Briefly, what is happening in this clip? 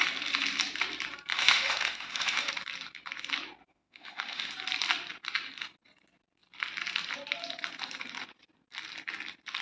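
Crinkling of a small clear plastic packet holding metal mounting clamps and screws as it is handled and picked open by hand.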